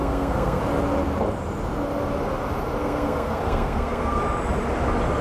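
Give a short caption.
Heavy diesel earthmoving machinery running steadily under load, its engine pitch shifting up and down.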